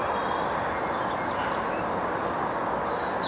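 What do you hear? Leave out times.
Steady background hiss.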